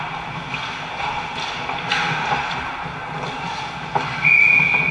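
Ice hockey play close to the net: skate blades scraping and sticks and puck clacking on the ice. About four seconds in, a referee's whistle blows a steady, shrill tone that lasts over a second, stopping play.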